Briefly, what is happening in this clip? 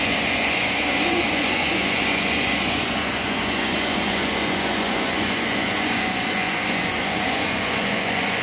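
Marble-processing machinery running steadily: a constant loud hiss over a low hum from the stone-cutting line.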